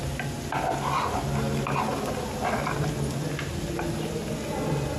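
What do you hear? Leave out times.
Akara (bean fritters) sizzling as they fry in a pan of hot oil, while a spoon scrapes and stirs bean batter in a clay mortar.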